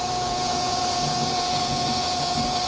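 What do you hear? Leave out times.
Milwaukee M18 cordless drill driving the screw of a heavy-duty scissor jack.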